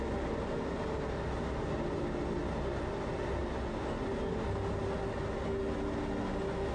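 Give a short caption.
Steady rumble of a large ferry underway, its engines running and the wake churning, heard from the open stern deck.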